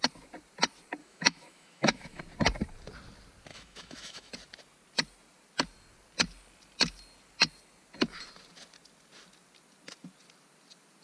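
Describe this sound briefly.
Axe hewing the outside of a wooden cup blank set upright on a chopping block.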